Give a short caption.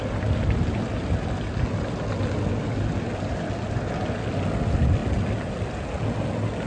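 Water from the Fischbrunnen's bronze spouts splashing steadily into its stone basin.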